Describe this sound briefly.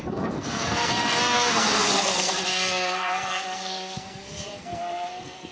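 Racing kart engine passing close by at speed.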